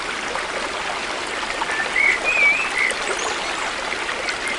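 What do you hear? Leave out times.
Shallow woodland stream running steadily over rocks.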